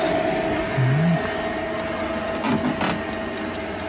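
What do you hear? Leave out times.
Solar inverter charger running with a steady electrical whine over a hum. A few sharp clicks stand out.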